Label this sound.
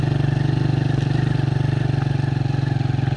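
motorcycle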